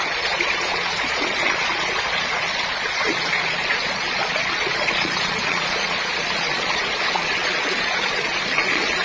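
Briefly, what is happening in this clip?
Shallow river running steadily over stones in a riffle: a continuous rushing of water.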